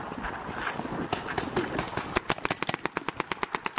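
Rapid paintball marker fire, sharp pops about eight a second, starting a little after a second in and growing dense past the halfway point, over rustling and footsteps through dry leaves as the player runs.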